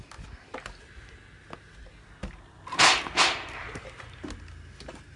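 Steam iron pressing a fabric hem: two short hisses of steam close together about three seconds in, with a few light knocks of handling around them.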